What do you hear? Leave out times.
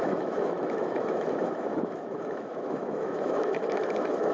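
Steady rushing noise from riding a bicycle along a tarmac lane: wind on the microphone and tyre noise, with faint rattles and clicks from the bike.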